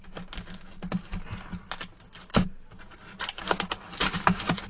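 Cardboard trading-card hobby box being handled by gloved hands as its lid and flaps are opened: a run of light clicks and taps, with one sharper knock about two seconds in.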